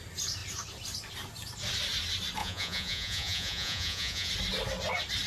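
Birds chirping steadily in rapid, high chatter that grows from about one and a half seconds in, with a few light knife knocks and scrapes on a wooden cutting board as tomatoes are cut and pushed off into a bowl.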